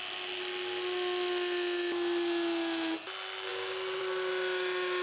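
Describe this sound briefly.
Handheld rotary tool running at high speed, cutting and drilling into a clear 3D-printed plastic hull: a steady motor whine whose pitch sags slightly.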